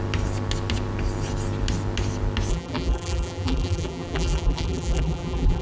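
Chalk writing on a blackboard: faint, irregular taps and scratches as an equation is chalked up.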